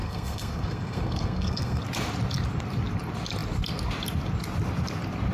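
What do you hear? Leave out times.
A macaque chewing and biting food, with scattered small clicks as it picks at the pieces in its hands.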